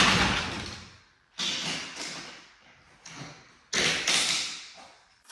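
Hand work on a ceramic tile floor: three scraping swishes, each fading over about a second, then a run of quick light clicks and taps near the end.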